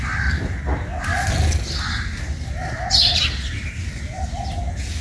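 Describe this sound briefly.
Several birds chirping and calling: sharp high chirps now and then over many repeated lower calls, with a steady low background hum.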